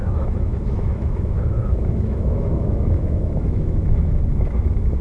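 Low rumble of wind and movement noise on a body-worn microphone while walking, with small irregular knocks.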